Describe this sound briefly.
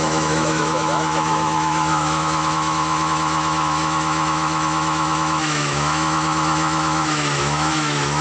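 Honda Vario FI scooter engine being revved on the throttle to test it after the throttle position sensor was adjusted for a stutter at high rpm.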